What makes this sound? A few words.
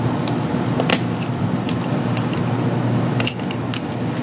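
connector clicks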